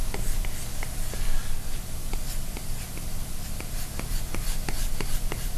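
Apple Pencil tip tapping and stroking across an iPad's glass screen during quick sketch strokes: irregular light ticks, several a second, over a steady low hum.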